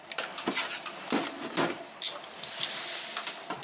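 Plastic clicks and knocks from a small portable TV's case being handled and set down on a desk, with two sharper knocks in the middle and a short hiss about three seconds in.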